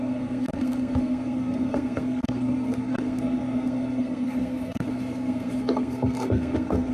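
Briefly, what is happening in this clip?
Steady motor hum from a running Traeger pellet grill.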